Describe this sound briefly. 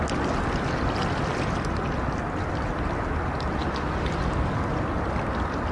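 Distant container freight train rolling past along the far side of a river, a steady rumble and wheel noise that slowly fades as the train moves away.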